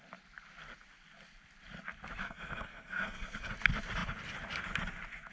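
Skis hissing and scraping through soft, chopped-up snow on a downhill run, with scattered clicks and wind rumbling on the microphone. It grows louder about two seconds in as the skier picks up speed.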